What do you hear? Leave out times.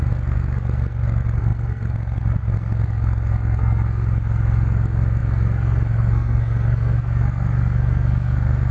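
Triumph Bonneville T120 parallel-twin engine running steadily under way.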